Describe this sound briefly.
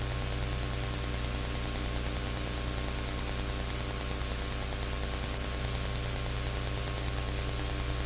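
Steady hiss with a low electrical hum and no game sound heard: the bare noise floor of an old home videotape transfer.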